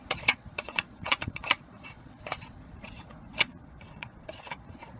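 Irregular sharp clicks and taps from hands working the oil filter housing cap into place under the car: a quick flurry in the first two seconds, then sparser clicks with one louder click past the middle.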